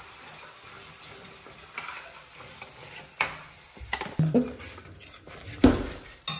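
Ground tomato-onion gravy pouring into hot oil and spice paste in a stainless steel kadai, sizzling, while a metal spoon scrapes the gravy out of the grinder jar and stirs it. From about the middle on the spoon knocks and clinks against the jar and pan several times, loudest about five and a half seconds in.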